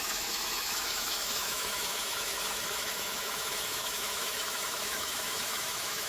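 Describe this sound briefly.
Water from a garden hose splashing onto wet soil and grass at the base of a young plant.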